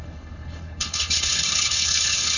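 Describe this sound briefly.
A high-voltage plasma reactor switching on.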